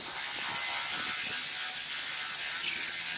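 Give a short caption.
Electric drill driving a screw into wood.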